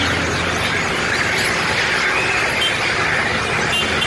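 A large mass of long-tailed macaques fighting, many high squeals and screeches overlapping into a continuous noisy clamour.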